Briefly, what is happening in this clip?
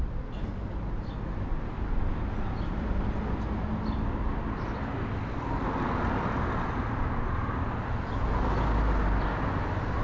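City street traffic: cars pass one after another in swells of tyre and engine noise.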